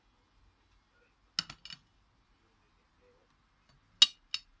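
A few sharp clinks of crockery or cutlery knocking together: a quick cluster of three or four about one and a half seconds in, then two louder ones near the end.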